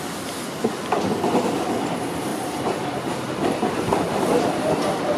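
Hiroshima Electric Railway 1000-series LEX low-floor tram rolling slowly along street track, its wheels clicking over the rails. The running gets louder about a second in.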